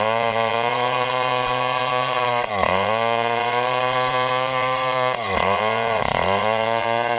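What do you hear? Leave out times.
Stihl two-stroke chainsaw running at full throttle, ripping lengthwise through a coconut palm trunk.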